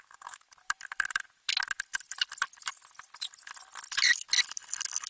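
Soldering iron and copper desoldering braid on circuit-board pads: faint, irregular crackling and ticking as the flux sizzles and the wick soaks up solder, with louder crackles around four seconds in.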